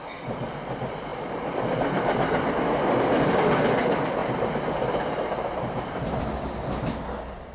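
A New Jersey Transit commuter train passing along the platform, its cars and wheels rushing by. The noise builds to its loudest about halfway through and fades as the last car clears.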